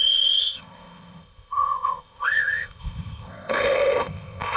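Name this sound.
whistle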